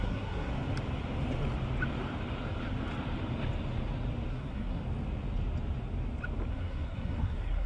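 Steady road noise inside the cabin of a car driving on a wet highway: a low rumble of tyres and engine, with a few faint ticks.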